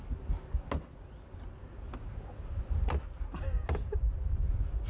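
Three sharp clacks from handling a petrol pump nozzle and a car's fuel filler cap, over a low outdoor rumble.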